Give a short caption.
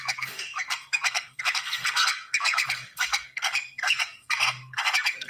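Cockatiels chirping and squeaking rapidly and almost without pause while mating.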